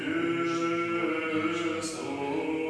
Academic Church of the Holy Trinity at Iconographic School in Bielsk Podlaski. Divane Liturgy - fragments, celebrated by o.Leoncjusz Tofiluk, singing Marek
Bielsk Podlaski, Poland